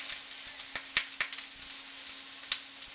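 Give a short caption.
Chopped onion and peppers sizzling gently in a pot while being sweated with spices, with a few sharp clicks of utensils against the pot.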